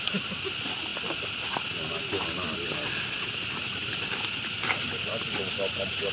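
Outdoor tree-canopy ambience: a steady high-pitched drone, scattered low chattering voices, and a few sharp clicks.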